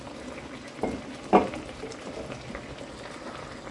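Chicken thighs simmering in a pan of freshly added manzanilla wine, a steady low bubbling as the alcohol steams off. Two brief knocks sound about one and one and a half seconds in.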